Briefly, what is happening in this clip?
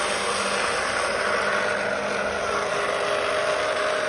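Stick blender running in a pot of used-cooking-oil soap mixture.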